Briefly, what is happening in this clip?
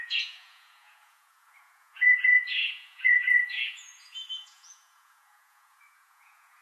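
A songbird singing.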